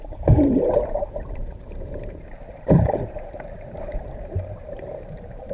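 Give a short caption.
Muffled underwater sound heard through a GoPro's waterproof housing.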